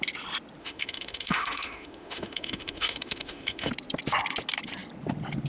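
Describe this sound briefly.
Small screwdriver working the screws of a metal drive bracket, with scattered light clicks, scrapes and the handling of small computer parts.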